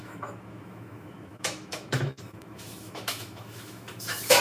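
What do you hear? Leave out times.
Kitchen sink work: dishes and plastic containers clattering and knocking.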